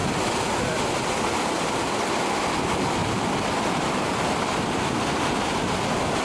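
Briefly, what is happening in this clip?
Surf washing up and running back over a sandy beach in a steady rush, with some wind on the microphone.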